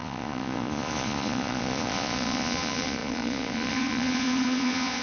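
A locomotive-hauled passenger train pulling in alongside the platform, with the coaches passing close by. There is a steady rumble of wheels on rail and a steady low hum that grows stronger as the cars go past.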